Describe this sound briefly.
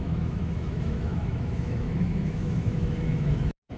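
Steady low hum of a large indoor hall's background noise, with faint voices in the distance.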